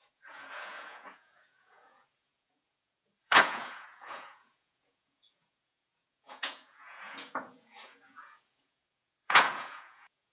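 Pine boards being slid and dropped onto a lumber stack: a short scrape about half a second in, then sharp wooden clacks, the loudest about three and a half seconds in and again near the end, with a few smaller knocks between.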